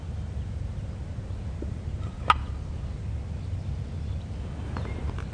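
Wild turkey tom gobbling once, a short, loud call about two seconds in.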